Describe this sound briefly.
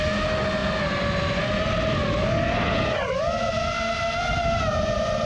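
A custom-built quadcopter's electric motors and propellers, heard from the camera on the quad.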